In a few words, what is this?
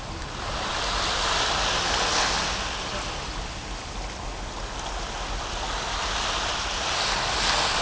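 waves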